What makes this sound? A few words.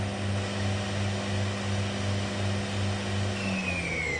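machining center spindle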